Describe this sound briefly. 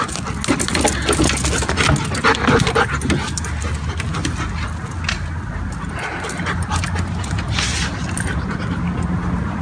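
German shepherd puppy panting and whimpering as it moves about.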